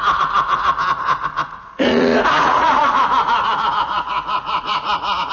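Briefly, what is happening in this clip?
High-pitched, cackling laugh in rapid, evenly spaced pulses.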